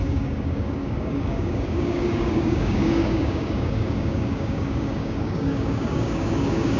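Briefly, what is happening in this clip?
Heavy truck engines and passing traffic on a wet highway, with a steady low engine hum and tyre hiss.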